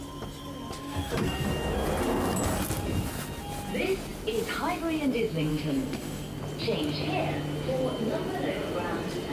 Underground on a Victoria Line tube train, London, UK - Schreech and speed; tube from KingsX to Highbury
Sitting on the tube and contemplating the sounds. This is one of the most noisy stretches in London.
8 February 2018